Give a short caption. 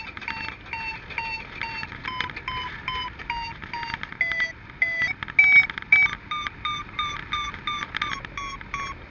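Paragliding variometer beeping.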